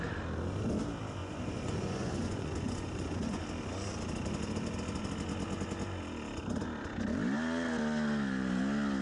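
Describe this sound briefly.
KTM two-stroke enduro motorcycle being ridden, its engine running hard.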